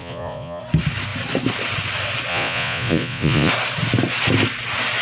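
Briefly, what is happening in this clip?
Soft knocks of tomatoes, onions and ginger being set down on a plastic-covered table, a few scattered bumps over a steady faint hiss.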